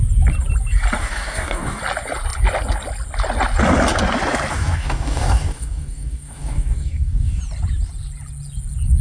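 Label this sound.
fish splashing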